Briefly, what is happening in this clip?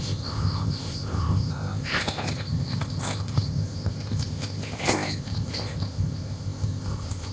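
Crickets chirping in fast, regular pulses over a steady low hum, with a few sharp clicks scattered through.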